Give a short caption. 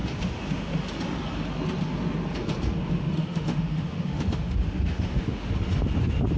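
7¼-inch gauge miniature trains running on their track.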